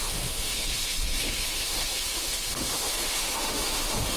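Water trickling and lapping steadily, with a low rumble and a few faint ticks.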